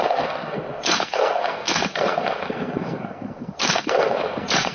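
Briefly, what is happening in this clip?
Daniel Defense DDM4V1 AR-15 rifle firing Tula .223 ammunition shot by shot, each shot echoing.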